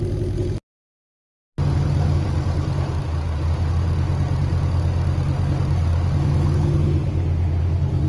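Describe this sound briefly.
Turbocharged 5.3-litre V8 running steadily.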